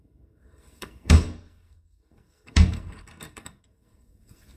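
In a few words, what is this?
door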